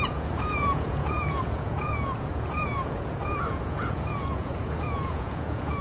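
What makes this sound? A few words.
waterbird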